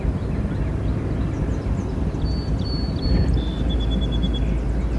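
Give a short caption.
Steady low outdoor rumble.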